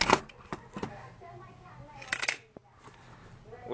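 Handling noise: a few sharp clicks and knocks as the camera is brought down onto a table, with a small cluster of them about two seconds in.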